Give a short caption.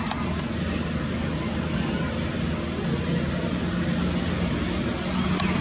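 Outdoor ambience: a steady high insect drone over a low rumble.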